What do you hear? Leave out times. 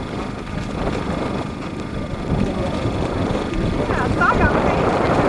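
Wind buffeting the microphone in a steady low rumble.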